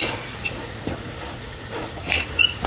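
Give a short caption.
Large tailor's shears cutting through suit-trouser fabric.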